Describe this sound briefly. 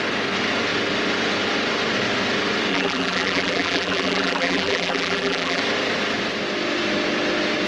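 Wood-Mizer LT70 band sawmill's engine running steadily as the log is set up on the mill, with a steady hum and a few steady tones.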